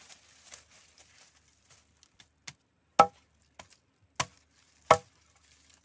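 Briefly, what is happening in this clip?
Machete chopping through the bases of harvested lemongrass clumps on a wooden board. Sharp single chops in three clusters.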